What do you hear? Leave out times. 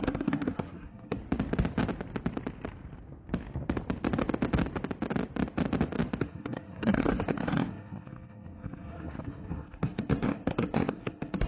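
Fireworks display going off.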